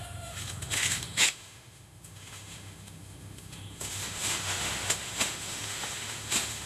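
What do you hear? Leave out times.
Dry fallen salak palm fronds and leaf litter rustling and crackling as someone moves through them, with irregular sharp snaps.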